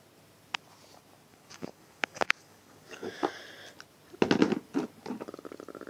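Plastic action figures being handled and knocked together: scattered sharp clicks, then a louder clatter of knocks about four seconds in, followed by a quick run of small clicks.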